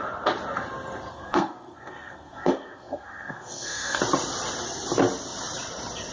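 Black hard plastic tool carry case being unlatched and opened: two sharp plastic snaps about a second apart as its latches release, then another knock a few seconds later as the lid is handled, with light rustling in between.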